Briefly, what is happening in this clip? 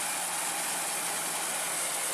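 Crown Sumo rice combine harvester running steadily while harvesting, its engine and machinery making a dense, even drone.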